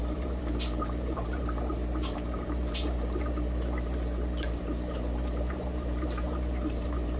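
Aquarium water running and trickling steadily, with a low steady hum underneath and a few faint ticks.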